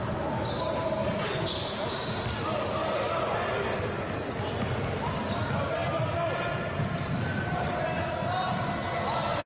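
Basketball game sounds in a large gym: a ball dribbling on the hardwood floor under indistinct voices of players and spectators echoing in the hall. The sound drops out twice, briefly, just after the start and just before the end.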